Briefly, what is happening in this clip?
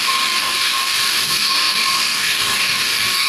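Small electric motor of an HO-scale model train locomotive running steadily, a steady whine over a hiss.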